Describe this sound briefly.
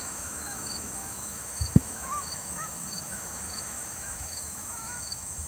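Distant Canada geese honking faintly, the calls scattered and growing busier as the flock comes down to land. A few low thumps sound on the microphone.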